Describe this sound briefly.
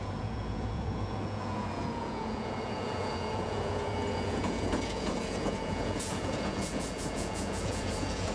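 Irish Rail 071 Class diesel locomotive, an EMD two-stroke V12, approaching and passing close by with a low engine throb that grows louder.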